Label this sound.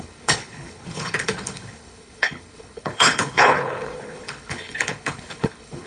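water tap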